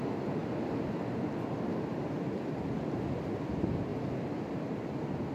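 Damaging gusty wind rushing through bare treetops, a loud, steady noise like a constant freight train.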